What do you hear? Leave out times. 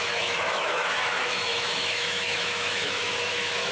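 Pink Numatic Hetty cylinder vacuum cleaner running steadily as its nozzle is worked over the bottom of a kitchen drawer.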